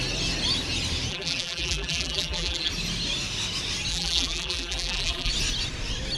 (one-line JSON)
{"title": "Brunswick Heads, NSW, Australia. Rainbow Lorikeets in a local park.", "date": "2010-02-12 17:30:00", "description": "A deafening flock of Rainbow Lorikeets drink nectar from flowering eucalyptus trees in a local park by the beach. Sounds of children and traffic can be heard, showing how human activity and wildlife exist side-by-side.", "latitude": "-28.54", "longitude": "153.55", "altitude": "6", "timezone": "Australia/NSW"}